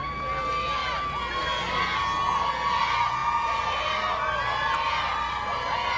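Crowd of fans and photographers shouting and cheering, many voices calling over one another, with one high voice held for several seconds.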